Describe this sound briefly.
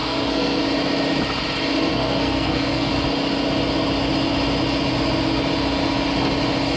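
A machine running steadily with a constant hum and a broad rushing noise that never lets up.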